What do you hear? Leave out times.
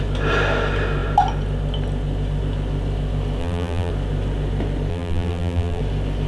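Beer being poured from a can into a glass.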